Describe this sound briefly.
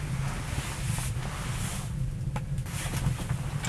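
Wood fire burning in the firebox of a small steel tent stove: a steady low rumble of the flames, with frequent sharp crackles and pops from the burning logs.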